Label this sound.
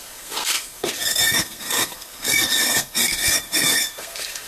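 trowel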